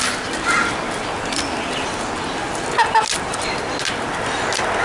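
Hens at a hand-held lettuce leaf: a few short, sharp pecks with brief clucks about three seconds in, then single pecks near four and five seconds.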